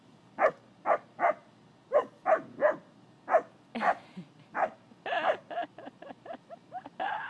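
English springer spaniel barking at cattle through a fence: a string of sharp barks starting about half a second in, coming faster and closer together in the second half.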